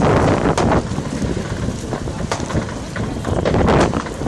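Wind buffeting the microphone in a loud, uneven rumble, broken by a few sharp cracks about a second in, two and a half seconds in and four seconds in.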